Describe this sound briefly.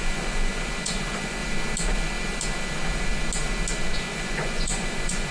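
A computer mouse clicking about a dozen times at irregular intervals, over a steady low hum and room noise.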